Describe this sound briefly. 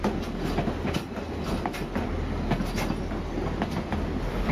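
Passenger train running along its track: a steady rumble with the wheels clacking and clicking over the rail joints.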